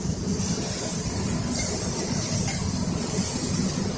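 Marinated beef cubes sizzling in oil on a hot flat-top griddle, a steady hiss over a low rumble.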